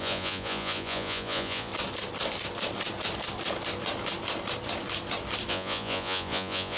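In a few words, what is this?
cat toy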